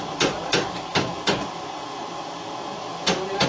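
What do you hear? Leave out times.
Hammer driving nails into wooden boards.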